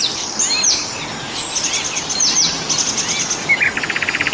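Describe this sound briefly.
Several small songbirds chirping and singing in overlapping high, twittering phrases.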